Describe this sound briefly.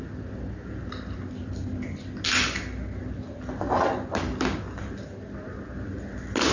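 Close-miked eating sounds as a cooked crab's shell is handled: several short crackles and crunches.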